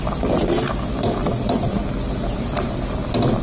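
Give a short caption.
A metal ladle scraping and tapping against a perforated aluminium strainer as curry paste is pressed through it into the pot: irregular clicks and short scrapes of metal on metal.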